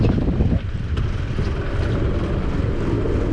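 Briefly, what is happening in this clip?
Steady low rumble of a boat's engine running with wind buffeting the microphone, and a few light knocks.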